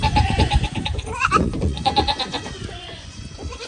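Goats' hooves knocking and drumming on the hull of an upturned small boat as they jump about on it, with several goat bleats, one rising sharply about one and a half seconds in.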